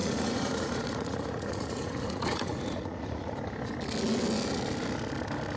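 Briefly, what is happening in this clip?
Small fishing boat's engine idling steadily.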